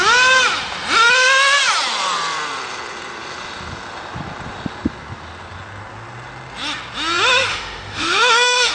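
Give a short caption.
Traxxas Jato 3.3 RC truck's small two-stroke nitro engine revving hard in short rising bursts as the truck accelerates.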